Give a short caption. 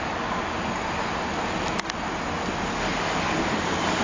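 A Network Turbo diesel multiple unit rolling into the platform.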